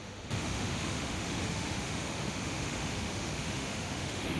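Floodwater rushing through the raised spillway gates of the Jurala dam, a steady heavy rush of churning water that grows louder about half a second in.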